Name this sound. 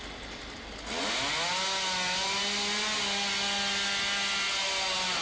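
chainsaw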